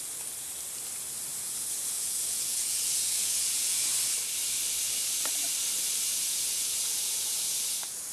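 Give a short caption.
Fizzing hiss of white powder foaming up in a liquid bath around a rusty iron cutter, a chemical rust-removal soak.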